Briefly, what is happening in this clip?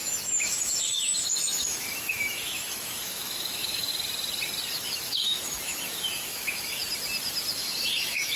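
Several songbirds singing and chirping.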